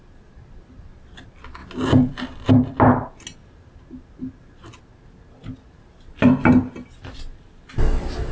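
A large knife cutting through a slab of chocolate bark and knocking on a wooden cutting board: a cluster of cracks and knocks about two to three seconds in, the loudest a single sharp knock, then another short cluster of knocks about six and a half seconds in. A faint steady hiss takes over near the end.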